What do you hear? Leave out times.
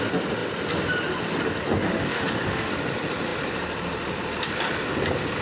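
Autocar garbage truck's diesel engine running while its McNeilus automated side-loader arm lowers and releases a cart.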